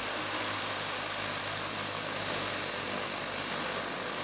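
Aircraft engine running steadily: a constant drone with a high, even whine over it.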